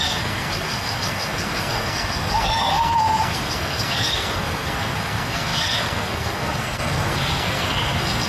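An owl hooting: one held hoot about two and a half seconds in. Short high calls repeat every second or two over a quiet outdoor background.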